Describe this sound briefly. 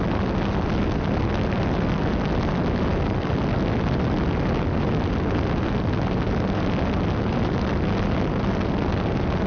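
Camera drone's rotors running steadily, heard from a camera mounted on it, with wind rushing over the microphone.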